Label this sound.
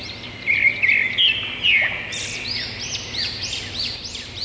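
bird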